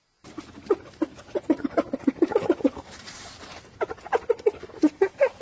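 Spotted hyena laughing: two runs of rapid, short giggling calls, about six a second, the first starting about a second in and the second after a pause of about a second.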